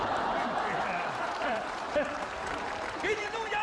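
Studio audience laughing and applauding, starting all at once right after a punchline. A man's voice comes in over it near the end.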